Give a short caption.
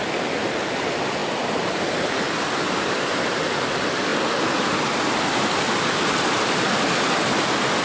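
Steady rush of falling water.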